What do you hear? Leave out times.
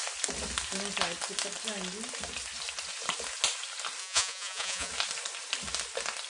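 Lamb legs sizzling as they sear in hot oil in a nonstick frying pan, a steady crackling hiss broken by frequent small clicks and scrapes of a spatula turning the meat.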